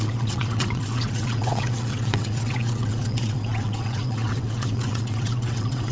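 Wire whisk stirring thin, freshly emulsified cold-process soap batter in a glass bowl: liquid sloshing with many quick light clicks of the tines against the glass. The batter is emulsified but not yet at trace. A steady low hum runs underneath.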